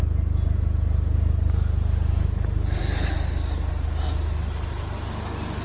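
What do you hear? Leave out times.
Audi TT's turbocharged four-cylinder engine idling steadily, warmed to operating temperature. At the tailpipes it is a strong low exhaust drone.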